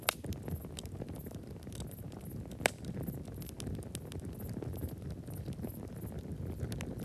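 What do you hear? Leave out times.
Small twig campfire crackling.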